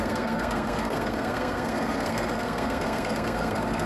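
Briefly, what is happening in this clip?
A few handling knocks and clicks.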